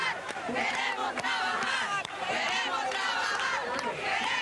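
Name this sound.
crowd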